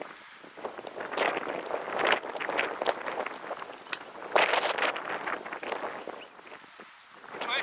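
Footsteps crunching and scuffing irregularly on dry, gravelly ground, with brittle mesquite branches crackling and rustling as a person pushes through the brush.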